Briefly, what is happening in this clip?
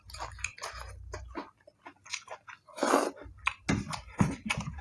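Close-miked chewing of a mouthful of rice and curry with crisp papad: a run of short, irregular wet smacks and crunches.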